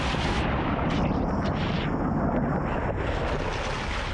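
Wind buffeting the microphone over the low rumble of a moving safari vehicle: a loud, steady rushing noise.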